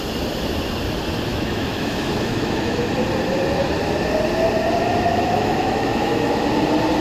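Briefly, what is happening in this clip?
Seibu 6000 series electric train pulling out of an underground station.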